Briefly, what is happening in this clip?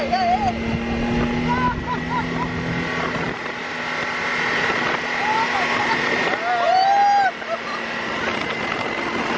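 Side-by-side dune buggy's engine running under way. Its pitch sinks slowly.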